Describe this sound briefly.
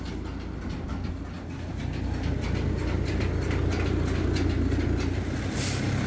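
An engine running steadily with a low hum, with a scatter of short clicks and knocks over it.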